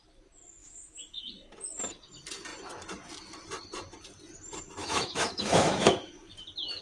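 Sliding metal lid of a Pullman loaf tin scraping and clattering as it is pushed on, in a run of short knocks that is loudest about five to six seconds in. Faint bird chirps in the background.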